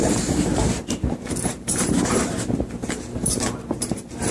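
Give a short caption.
A dog's metal collar tags jingling in quick, irregular bursts, with scuffing of its body on carpet, as it rubs its head and shoulders into the floor and bounces back up again and again.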